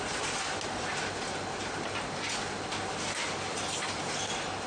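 A series of soft clicks from fingers pressing the keys of a Rexroth Indramat BTV04 operator panel keypad, over a steady low hum.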